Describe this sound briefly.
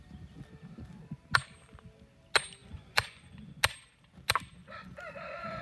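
Firewood being chopped.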